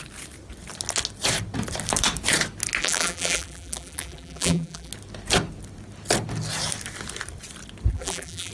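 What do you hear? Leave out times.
Hands squeezing, folding and stretching a large mass of glossy slime: irregular sticky clicks, pops and squelches in busy clusters.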